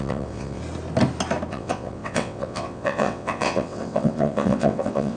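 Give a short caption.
Irregular sharp clicks and light knocks of hand work on cabinet hardware: metal hinges, screws and tools being handled and set down. A low steady hum runs underneath.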